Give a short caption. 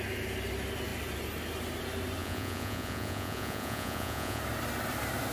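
Heavy diesel truck engines running at low revs, a steady low drone.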